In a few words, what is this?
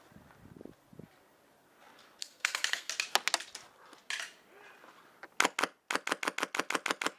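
airsoft gun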